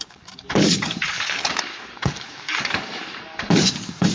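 Four rifle shots from the firing line, each a sharp crack with a short ringing tail. The first, just under a second in, is the loudest, and two more come close together near the end.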